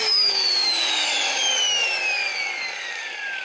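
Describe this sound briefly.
Electric angle grinder running steadily against a metal motorcycle clutch assembly with a high whine.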